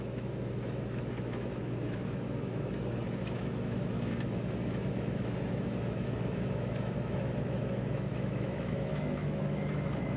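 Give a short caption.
A New Holland FX300 self-propelled forage harvester and a tractor running steadily at work.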